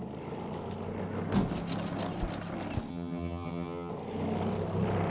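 Motor of a homemade basketball-return machine running steadily, driving the wheels that spit the ball back. A basketball thuds twice, about one and a half seconds in and again near the end.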